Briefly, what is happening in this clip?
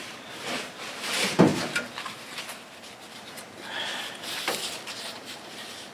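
Hands fitting a car headliner: the fabric rubs and rustles as it is pulled and stretched, with a few knocks and clicks.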